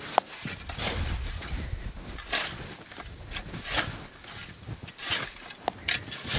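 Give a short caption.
Snow shovel digging into heavy, wet snow.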